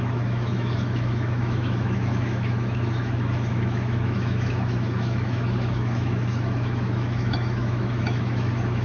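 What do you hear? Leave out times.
Steady low hum of background room noise, with faint, irregular small clicks of a tegu lizard eating chopped fruit from a plate.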